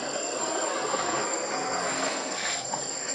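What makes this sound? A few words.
insects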